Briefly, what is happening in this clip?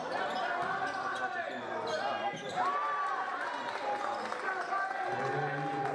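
Basketball dribbled and bouncing on a hardwood gym floor during play, under steady talk from nearby spectators, in the reverberant space of a large gymnasium.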